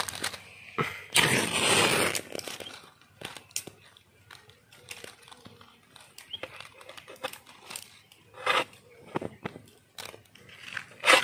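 Dry leaves rustling and crunching as a hand piles and pokes them, in irregular bursts with small clicks. The loudest crackle comes about one and a half seconds in.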